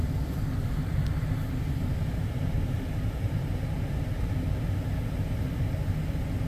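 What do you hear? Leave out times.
Freight train of covered hopper cars rolling steadily past, a continuous rumble of steel wheels on rail.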